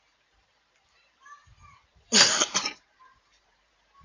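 A man clears his throat with a cough: one loud, harsh burst about two and a half seconds in, followed at once by a shorter second one.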